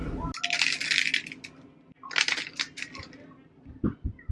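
Seasoning rattling out of a spice shaker shaken over raw chicken tenders, in two bursts. A few soft thumps follow near the end.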